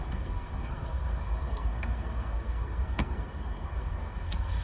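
Steady low outdoor rumble with a few short, sharp clicks scattered through it as the man handles the food and its paper wrapping at the table.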